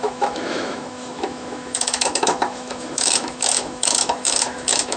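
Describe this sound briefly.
A small torque wrench's ratchet clicking in several short bursts of rapid clicks as it tightens the front axle pinch bolts on a BMW R1200 GSA fork leg, a little at a time.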